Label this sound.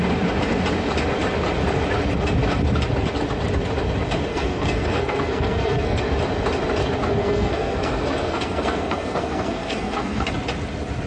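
steam train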